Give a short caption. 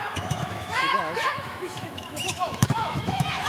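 Indoor volleyball rally: the ball struck sharply several times on the serve, passes and attacks.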